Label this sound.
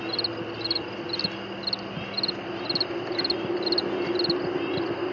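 insect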